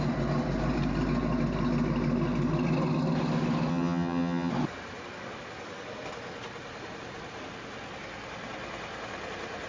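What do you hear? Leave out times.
Engines of vintage and custom pickup trucks running as they drive slowly past, the sound changing at a few cuts.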